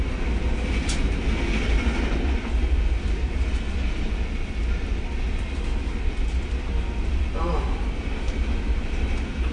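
Steady low rumble with an even hiss of room background noise, and a faint click about a second in.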